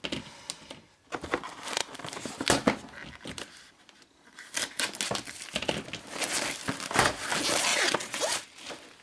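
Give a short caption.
Plastic wrapping crinkling and tearing and cardboard packaging being handled and slid about: irregular rustles and scrapes with occasional sharp clicks.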